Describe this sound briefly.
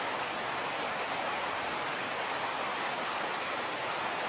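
Steady rush of a fast, swollen river pouring over rocks and through rapids.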